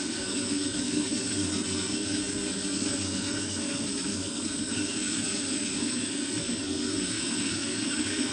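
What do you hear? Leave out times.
Walk-behind concrete floor grinder fitted with 100-grit metal diamonds, running steadily as it grinds a wet concrete slab.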